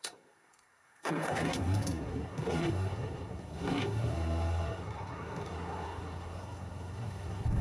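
A click of the ignition key, then the 1968 Morris Minor's four-cylinder A-series engine starting and catching about a second in, settling into a steady idle. Its level steps up near the end as the engine is revved.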